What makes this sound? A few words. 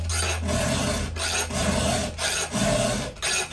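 chainsaw file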